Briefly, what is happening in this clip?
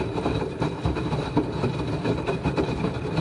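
Paintbrush tip dabbing and scraping on stretched canvas, close to the microphone: a rapid, uneven run of small taps as acrylic dots go on one after another.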